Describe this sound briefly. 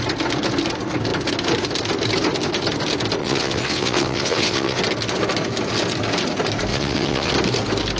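Heavy rain hitting a car's roof and windscreen, heard from inside the car as a dense, steady patter of drops.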